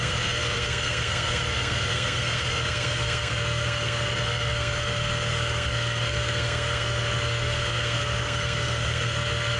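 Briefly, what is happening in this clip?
Steady drone of a small aircraft's engine and propeller, heard from a camera on board. The pitch stays even throughout.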